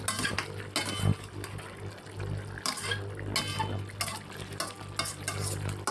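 Slotted metal spatula scraping and stirring against a stainless steel wok, chicken pieces in sauce sizzling as they are turned. Irregular scrapes and clinks with short metallic ringing, over a steady low hum.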